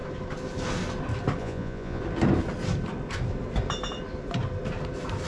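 Scattered light knocks and clatter of vegetables and kitchenware being handled, with a sharper knock about two seconds in and a brief high clink around three and a half seconds in.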